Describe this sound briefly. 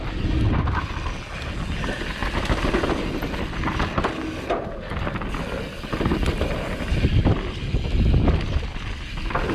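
Wind buffeting a GoPro microphone over the rattle and clatter of a downhill mountain bike riding fast over rough trail, with loud, irregular knocks throughout.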